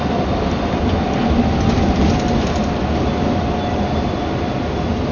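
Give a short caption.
Steady rumble of a tour coach's engine and tyre noise heard from inside the cabin at cruising speed, with a faint steady whine and a few light clicks or rattles.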